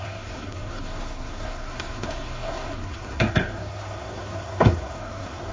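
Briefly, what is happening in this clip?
Diced vegetables and chopped tomatoes sizzling in an enamelled cast-iron pot as they are stirred with a spatula.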